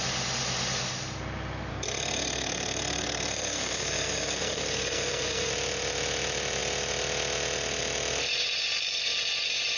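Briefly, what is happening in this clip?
Excavator-mounted hydraulic rock drill (a self-contained attachment drill) running with its carrier's engine: a loud, steady machine noise.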